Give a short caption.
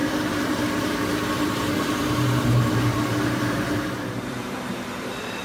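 Waldrich Coburg portal grinding machine at work, its grinding head running steadily against the workpiece with coolant spraying: a loud, even hiss with a faint whine.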